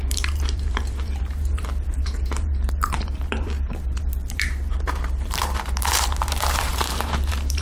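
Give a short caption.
Close-miked crunching and chewing of a cream puff with a crisp craquelin cookie crust and custard cream filling: a steady run of small crisp crackles.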